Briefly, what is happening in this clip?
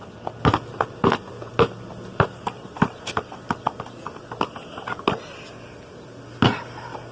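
Basketball bouncing on a concrete driveway.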